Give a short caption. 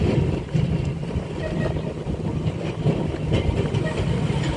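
1934 English Electric open boat tram running on street track.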